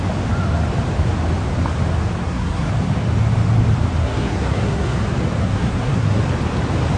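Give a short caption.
Steady rush of flowing floodwater, an even hiss over a low rumble.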